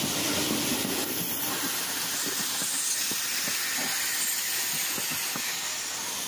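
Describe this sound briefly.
Electric suburban local train running past below, a steady rush of wheel-and-rail noise with repeated clacks of the wheels over rail joints.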